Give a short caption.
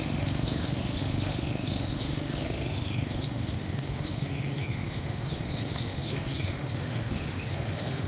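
Outdoor street ambience.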